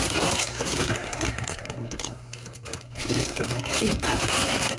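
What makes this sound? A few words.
plastic bag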